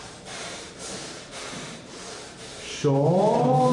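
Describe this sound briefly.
Soft rustling.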